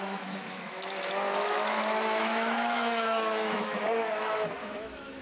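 Hillclimb race car's engine approaching at speed, revs climbing and dropping through gear changes, loudest from about one and a half to four seconds in and then fading.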